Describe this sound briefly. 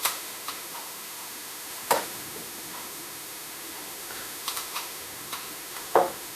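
A metal spoon clicking and tapping against a small container of masago roe as the roe is scooped out and dabbed onto sushi rice. The taps are scattered and light.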